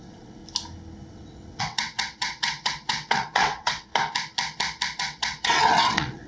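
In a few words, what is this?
knife chopping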